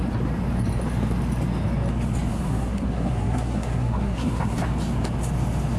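Steady low rumble inside the passenger cabin of a Shinkansen bullet train moving slowly out of the station, with faint scattered clicks.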